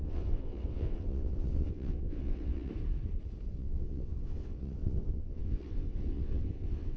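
Wind rushing over a GoPro's microphone as a snowboard rides down a groomed slope, a heavy low rumble, with the board's edge scraping the snow in a hiss that swells and fades every second or two through the turns.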